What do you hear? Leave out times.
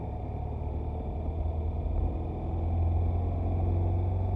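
Motorcycle engine and wind rumble picked up by a dashcam's microphone while riding along.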